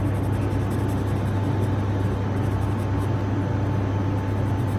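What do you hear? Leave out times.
Graphite drawing pencil scratching on sketchbook paper in rapid short shading strokes, over a steady low hum.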